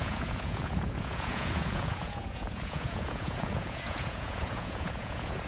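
Wind rumbling on the microphone over the steady wash and hiss of small waves at the sea's edge, swelling and easing by turns.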